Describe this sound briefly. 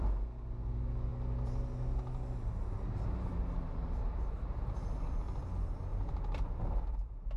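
Remapped Toyota Innova's engine and road rumble heard from inside the cabin while driving. The engine hum holds steady, breaks off a few times and comes back.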